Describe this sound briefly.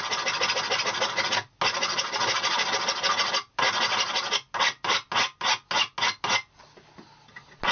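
Hand file rasping back and forth across the steel peen of an old hammer head held in a vise. Long runs of strokes are broken by short pauses.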